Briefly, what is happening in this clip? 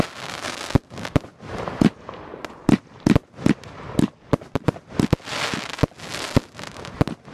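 Fireworks going off at close range.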